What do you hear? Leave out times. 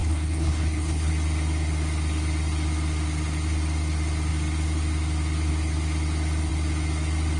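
John Deere 1026R compact tractor's three-cylinder diesel engine running at a steady speed while it drives the backhoe hydraulics for digging.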